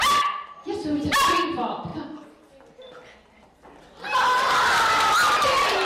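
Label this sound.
dog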